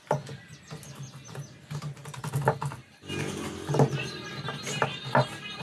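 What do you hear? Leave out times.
Paintbrush dabbing and stroking a liquid coating onto a fiberglass baluster mould: irregular soft taps and brushing, with a few louder knocks.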